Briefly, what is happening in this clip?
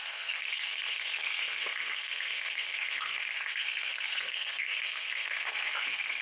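Slices of lamb testicles frying in hot oil in a thick-walled cast-iron skillet.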